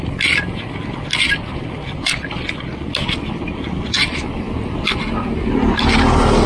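A bicycle ridden along a concrete road, with a sharp click about once a second over low road rumble. Near the end an oncoming motorcycle's engine grows louder.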